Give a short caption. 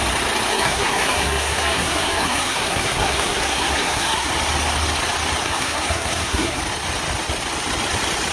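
Heavy diesel truck engine idling steadily, a continuous low rumble.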